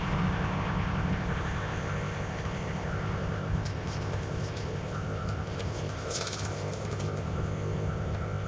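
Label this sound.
reversing alarm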